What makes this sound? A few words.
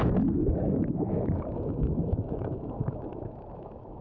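water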